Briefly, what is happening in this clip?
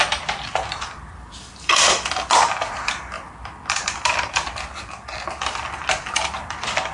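Irregular small clicks, taps and rustles of the plastic parts and wiring of a 1:16 scale radio-controlled toy tractor being handled and fitted together by hand, with a few sharper knocks.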